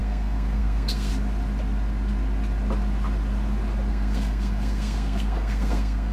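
Steady low hum with a few faint clicks and rustles, the sound of plastic snake tubs being handled, scattered through it.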